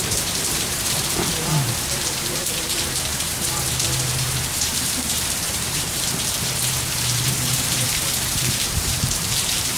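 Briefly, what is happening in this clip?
Heavy thunderstorm rain pouring steadily onto wet pavement, a dense, unbroken hiss of countless drops splashing.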